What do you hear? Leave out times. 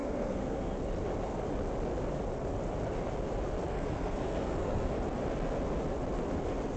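Vintage IND R1/9 subway car running at speed, heard from inside the car: a loud, steady rumble of wheels on rail and running gear that holds unchanged throughout.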